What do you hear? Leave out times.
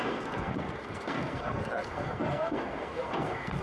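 Indistinct voices talking, with a few sharp knocks.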